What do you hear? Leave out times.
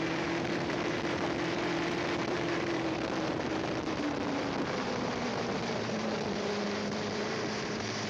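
Evinrude 90 hp two-stroke V4 outboard running the boat at speed, over the rush of wake water and wind.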